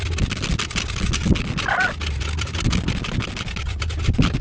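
Wind buffeting the microphone: a steady rushing noise with a low rumble under it that cuts out just before the end. A short animal call sounds about two seconds in.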